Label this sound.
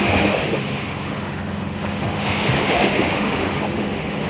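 river waves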